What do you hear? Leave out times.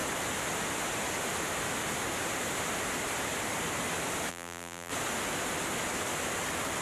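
Steady, loud rush of wind over a camera microphone mounted outside, under the wing of a Cessna 205 at cruise speed.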